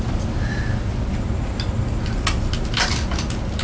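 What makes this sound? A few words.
objects handled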